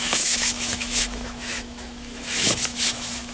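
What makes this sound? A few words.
record sleeves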